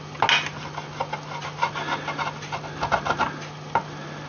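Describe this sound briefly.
Scattered small clicks, taps and light scratches of fingers handling and pressing a strip of aluminium foil onto the plastic membrane keypad of a microwave touch panel.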